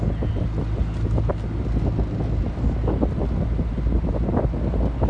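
Wind buffeting the microphone, with the steady low hum of an outboard motor beneath it from the launch pacing the rowing shell.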